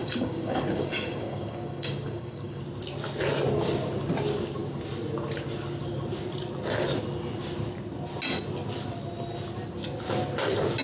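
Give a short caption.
Eating rice and curry by hand from a stainless steel plate: fingers squishing and mixing the wet rice and scraping on the metal, with chewing and wet mouth sounds.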